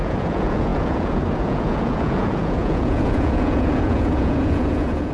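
Rocket engines at liftoff of a Delta IV Heavy: a deep, continuous rumbling noise that swells to its loudest two and a half to three and a half seconds in and eases off near the end.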